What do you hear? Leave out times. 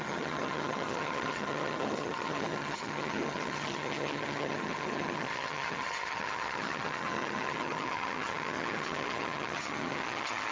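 Fendt tool-carrier tractor's diesel engine running at low, steady speed while it carries a 12-row automatic transplanter through the field.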